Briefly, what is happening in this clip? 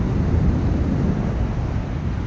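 Ocean surf breaking and washing, with wind buffeting the microphone.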